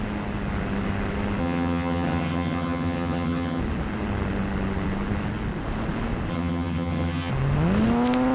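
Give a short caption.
Engine of a radio-controlled T-28 Trojan model plane, heard from an onboard camera.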